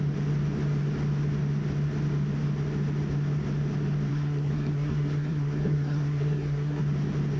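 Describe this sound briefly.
Steady cabin noise inside a Boeing 787-8 airliner taxiing, with an even low hum and rumble that holds constant throughout.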